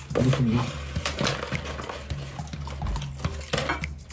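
Irregular clicks and taps of food being handled at the table: a hand rummaging in a cardboard fried-chicken bucket and tipping it. A low steady hum runs underneath.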